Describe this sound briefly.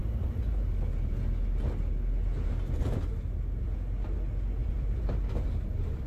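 Scania Visionaire double-decker bus heard from the upper deck while under way: a steady low rumble of engine and road noise, with a handful of sharp knocks and rattles from the body and fittings.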